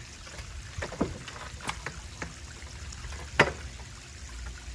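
Arm-wrestling table knocking and creaking as two men pull against each other: a few short clicks and knocks, the loudest about three and a half seconds in, over a steady low rush of outdoor background noise.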